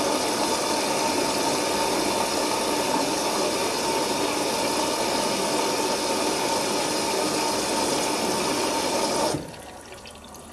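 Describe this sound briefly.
Hoover Nextra HNL6166 front-loading washing machine taking in water for its prewash: a steady rush of water through the inlet valve and detergent drawer.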